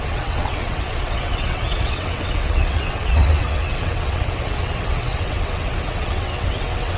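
Outdoor insect drone: one steady high-pitched whine, typical of crickets or cicadas. A low rumble on the microphone swells briefly about two and a half to three and a half seconds in.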